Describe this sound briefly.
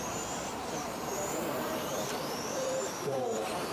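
Electric 1/10 scale touring cars with 17.5-turn brushless motors racing around the track: a high motor whine that repeatedly rises and falls as the cars accelerate and brake through the corners. People talk in the background.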